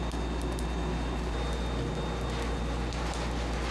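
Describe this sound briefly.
Bakery work sounds.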